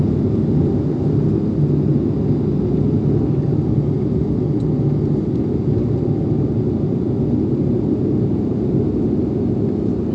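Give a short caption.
Turboprop airliner engines and propellers running as the plane taxis on the ground, heard from inside the cabin: a loud, steady low rumble.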